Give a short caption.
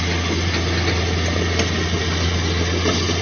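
Diesel engine of heavy earthmoving equipment running at a steady speed with a low, even hum.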